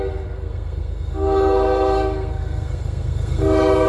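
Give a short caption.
CSX freight train's lead diesel locomotive sounding its multi-note air horn in the grade-crossing pattern.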